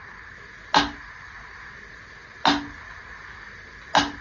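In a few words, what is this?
metronome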